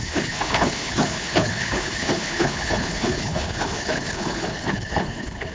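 Standing steam locomotive, a 1908 Orenstein & Koppel 0-4-0 tank engine, hissing steam steadily with a faint high tone, over irregular knocks.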